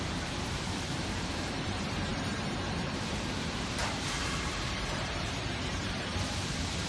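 Steady, loud, even hiss and rumble of a running controlled atmosphere aluminium brazing furnace line, with a faint click about three and a half seconds in.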